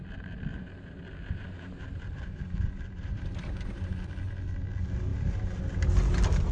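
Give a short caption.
Steady low rumble and wind noise while riding a moving chairlift.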